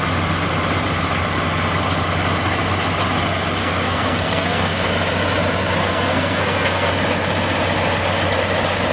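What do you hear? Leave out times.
Crown Sumo rice combine harvester running steadily while cutting rice, its engine and machinery giving a constant deep hum.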